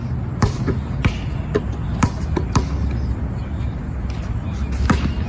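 A basketball bouncing on a hard outdoor court: five sharp bounces about half a second apart in the first half, then a pause and one more bounce near the end.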